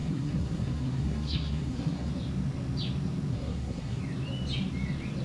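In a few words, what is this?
bird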